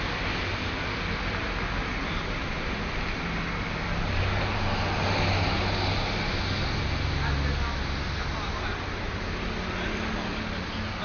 Neihu District - Traffic noise
Corner at the intersection, Sony PCM D50 + Soundman OKM II